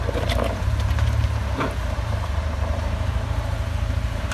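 Willys flat-fender jeep's engine running steadily at low revs as the jeep crawls up a rock ledge, with a few short, sharp clicks.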